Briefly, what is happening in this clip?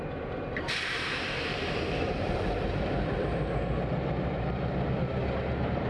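Non-turbocharged EMD 567 diesel prime mover of a first-generation GP-series locomotive running as the locomotive moves slowly with a covered hopper, with rail and wheel noise.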